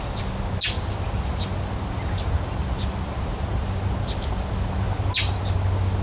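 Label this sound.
mockingbird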